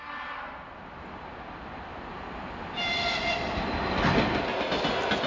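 A train horn sounds as the audio fades in, over the rumble and rattle of a train. About two and a half seconds in, a louder horn blast on a different chord comes in.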